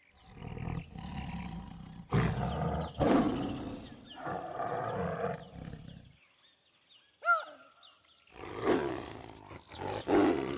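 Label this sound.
leopard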